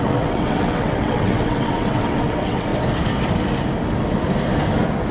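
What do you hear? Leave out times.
Steady, loud airport apron noise: an even roar of machinery with a constant low hum.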